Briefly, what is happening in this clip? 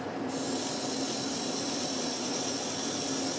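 High-speed surgical burr (2 × 20 mm) running steadily with a constant hum, grinding away a residual spike of bone at the bunion.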